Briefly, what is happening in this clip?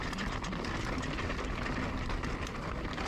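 Canyon Torque enduro mountain bike ridden along a stony singletrack: a steady crunch and rattle of tyres over gravel and rock, with many small knocks from the bike.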